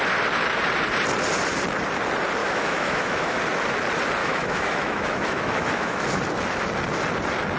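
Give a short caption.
Steady wind rush buffeting the microphone, with the road and engine noise of a moving vehicle underneath.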